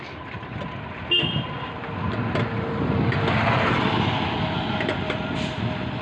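KTM motorcycle under way, its engine and the rush of wind and road noise running steadily and growing louder about halfway through. A short vehicle horn toots about a second in.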